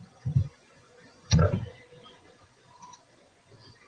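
A few faint computer keyboard keystrokes as digits are typed: soft low taps near the start, then one sharper click about one and a half seconds in.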